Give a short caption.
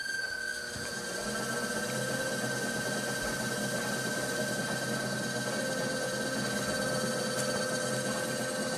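Electric pottery wheel's motor running with a steady hum.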